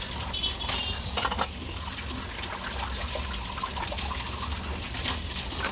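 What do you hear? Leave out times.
Stainless steel dishes and utensils clinking against each other again and again as they are hand-washed in a sink, over the steady splash of water from a running tap.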